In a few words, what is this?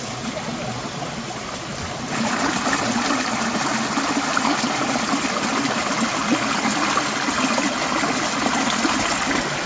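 stream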